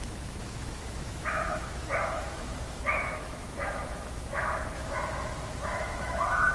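An animal calling repeatedly: a string of about eight short calls, then a longer drawn-out call that glides downward near the end.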